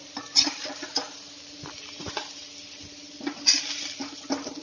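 Slotted metal spatula scraping and knocking against a pan as fried grated taro (arbi) is scooped out, a scatter of irregular scrapes and taps over a steady low hum.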